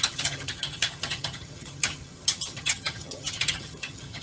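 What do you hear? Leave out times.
Trading cards being flipped through one by one in a gloved hand.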